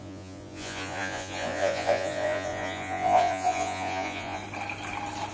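Muddy water poured from a glass jug into a plastic-bottle filter packed with pebbles, sand and cotton: a steady pour that starts about half a second in and stops shortly before the end, its pitch rising slightly as the bottle fills.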